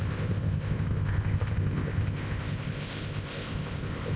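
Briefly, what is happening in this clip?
Steady low rumble of riding through city traffic: road and wind noise on a phone's microphone, with the sound of cars driving alongside.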